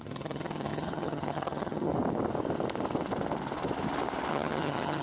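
Helicopter flying in close, its rotor beating steadily.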